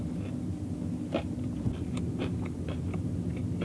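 A person chewing a bite of Nashville hot chicken sandwich with the mouth closed: soft crunches and wet mouth clicks, the clearest about one and a half seconds in, over a faint steady low hum.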